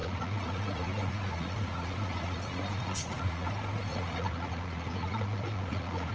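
Electric motor of a belt-driven woodturning lathe running steadily with a constant low hum, with a few faint clicks.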